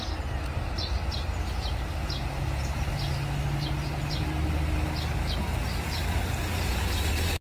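Steady low engine hum from a vehicle, with a small bird's short high chirps repeating about twice a second over it. The sound cuts off suddenly near the end.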